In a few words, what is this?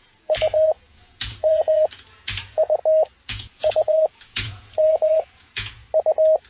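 Morse code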